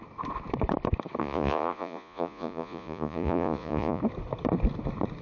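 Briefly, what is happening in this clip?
Mountain bike rolling fast down a dirt singletrack strewn with dry leaves: the tyres on leaves and dirt, with dense rattling and clattering from the bike over bumps and roots.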